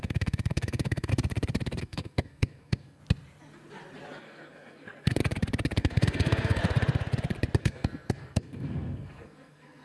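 Stand-up comedy audience laughing and clapping. The applause thins to a few last claps about two to three seconds in. A second burst of laughter and applause breaks out about five seconds in and fades away with scattered claps before the end.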